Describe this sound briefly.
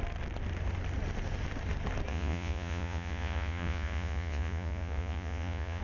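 Steady rain, a dense crackle of drops, over a constant low rumble.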